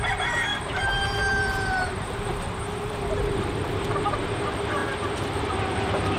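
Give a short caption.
A flock of Hmong black-meat chickens clucking, with a rooster crowing.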